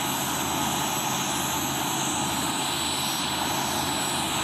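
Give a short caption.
Boeing CH-47 Chinook's twin turboshaft engines running on the ground with the rotors turning: a steady turbine whine with high tones over a dense rushing noise.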